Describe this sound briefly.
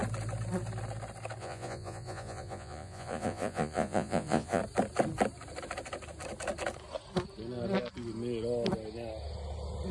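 Bumblebees buzzing as they are shaken out of a plastic vacuum-collection bottle into a nest box.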